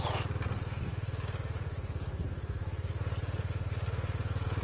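Small motorcycle engine running steadily at low road speed with an even low putter. A brief high sound slides down in pitch right at the start.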